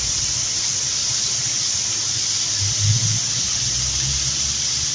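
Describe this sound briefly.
Waterfall: thin streams of water pouring down a rock face and splashing into the pool below, a steady hiss.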